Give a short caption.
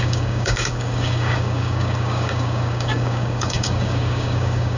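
Computer keyboard typing.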